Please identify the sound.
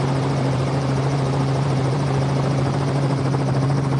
Sound effects > Other mechanisms, engines, machines
Helicopter fly
Recorded inside ( back seat ) of a Robinson helicopter with the doors off. Recording taken from both sides.
chopper, flying, heli, helicopter